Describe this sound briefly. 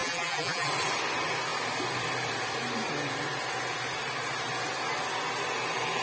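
Handheld hair dryer blowing steadily: an even rush of air with a low motor hum underneath.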